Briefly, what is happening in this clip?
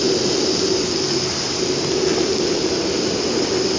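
Steady hiss of steam from a hand-built model steam boiler with leaking fittings, over the even sound of its burner.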